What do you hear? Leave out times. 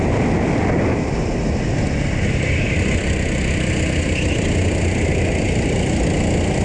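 Racing kart engine running hard under the driver's seat, loud and continuous, its note rising and falling a little with throttle through the corners.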